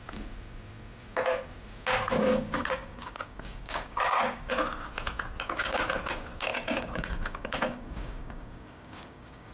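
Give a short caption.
Handling noise of small hard parts: a corked glass bottle and aluminium soda-can burner tops being set in place on a miniature stove with a sheet-metal top.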